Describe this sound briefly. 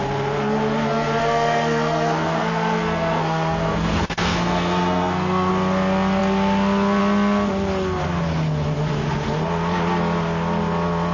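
In-car sound of a Holden Gemini race car's four-cylinder engine at racing speed.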